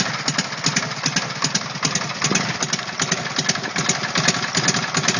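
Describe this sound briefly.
1941 Harley-Davidson FL's 74 cubic inch Knucklehead V-twin idling steadily, its exhaust a rapid, even stream of pulses.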